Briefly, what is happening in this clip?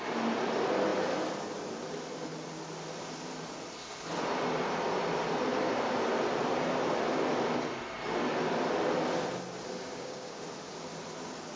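Motionmaster 3-axis CNC router running through its axis moves, its drives sending the table and head back and forth with a steady whirring machine noise.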